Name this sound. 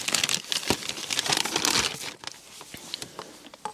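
handling noise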